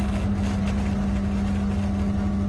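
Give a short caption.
Cabin noise of a Boeing 777 landing, heard over the wing.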